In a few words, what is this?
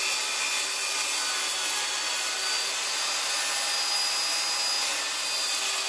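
circular saw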